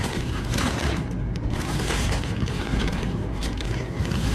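Plastic zip-top bag crinkling irregularly as a piece of chicken is turned and pressed in a coating of crushed Cool Ranch Doritos and bread crumbs inside it.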